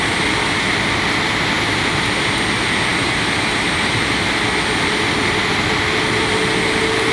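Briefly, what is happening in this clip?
Boeing 787 Dreamliner cabin noise heard from a window seat over the wing: the steady rush of the turbofan engines and airflow on the approach descent.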